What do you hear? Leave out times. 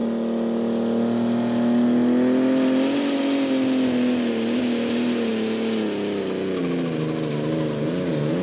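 Deutz-Fahr 'Warrior' Limited Superstock pulling tractor's engine at full power, dragging the weight sled.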